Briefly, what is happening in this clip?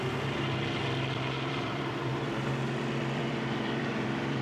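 Several combine harvester engines running together in a low, steady drone, with the revs rising and falling a little as the machines push against one another.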